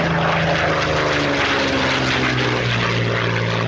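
A propeller aircraft's engine running steadily over a rushing hiss, its pitch falling a little about two and a half seconds in.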